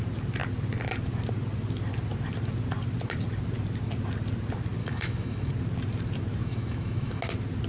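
Cat eating from a glass bowl: soft chewing and licking with about half a dozen sharp clicks spread through, two of them close together near the end.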